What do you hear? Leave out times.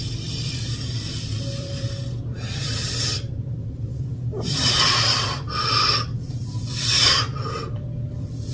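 Heavy, rhythmic breathing of a man swinging 10 lb Indian clubs.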